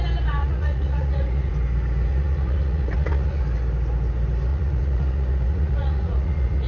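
Steady low rumble of an idling car engine heard from inside the cabin, with faint, muffled voices a few times over it.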